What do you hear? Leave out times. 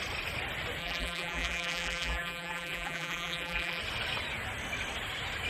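Steady outdoor background noise, an even hiss with no distinct events and faint wavering high traces.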